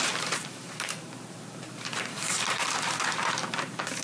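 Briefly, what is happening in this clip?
Irregular rustling and crinkling handling noise close to the microphone, in two spells.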